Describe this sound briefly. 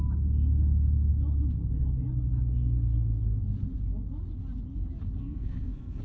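A diesel train's engine and running noise, heard from inside the passenger car as a steady low drone.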